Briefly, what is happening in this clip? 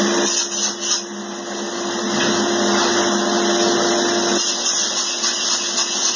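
Spray foam insulation being sprayed.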